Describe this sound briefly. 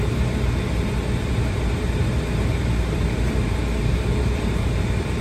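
Honda Gold Wing flat-six engine idling with a steady low hum.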